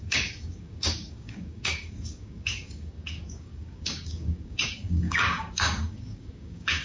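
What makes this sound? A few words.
water splash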